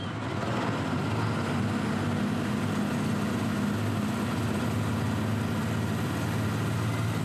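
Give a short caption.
Motor vehicle driving along, heard from inside its cab: a steady engine hum over tyre and road noise.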